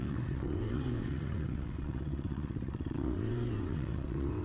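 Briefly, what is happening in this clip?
GasGas EX 250F four-stroke single-cylinder dirt bike engine under way, revving up and down over and over as the throttle is worked.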